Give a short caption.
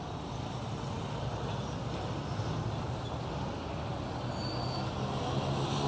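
Busy road traffic of motorcycle taxis and cars, many small engines running together as they pass.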